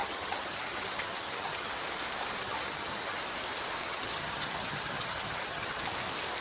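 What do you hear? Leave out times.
Steady rain falling on a surface: a dense, even hiss with many small drop ticks.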